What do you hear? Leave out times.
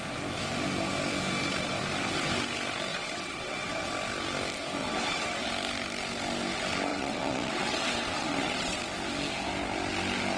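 MD Helicopters MD600N running: its turbine engine and six-blade main rotor, with a steady high whine over the rotor sound, as it lifts off and climbs away.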